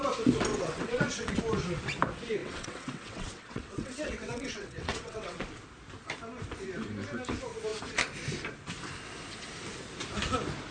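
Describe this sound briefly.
Indistinct, low voices with scattered sharp knocks and clicks of people walking out through a doorway.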